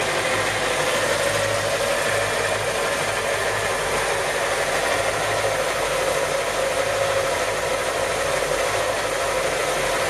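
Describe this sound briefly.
Yamaha STR28 boat's inboard marine engine idling steadily.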